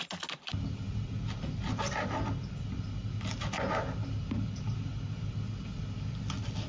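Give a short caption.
Kitchen preparation sounds: irregular sharp clicks and knocks of utensils and cookware over a low steady hum.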